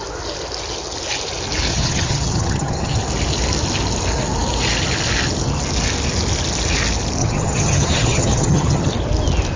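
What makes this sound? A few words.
watering can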